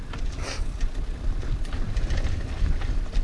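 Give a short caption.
Mountain bike riding fast downhill on a dirt trail: a steady heavy rumble from tyres on the ground and wind on the microphone, with scattered sharp clicks and rattles from the bike over bumps.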